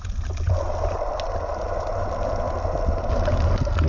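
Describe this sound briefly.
Underwater sound of a night dive heard through the camera housing: steady water rush with bubbling and faint scattered clicks.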